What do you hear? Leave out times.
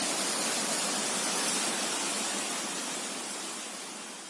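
Dhiplung waterfall's falling water rushing steadily, a dense even hiss with little low end.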